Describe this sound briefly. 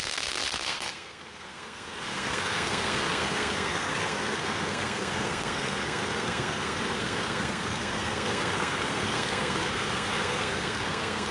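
Big Fireworks Jumbo Train fountain firework burning.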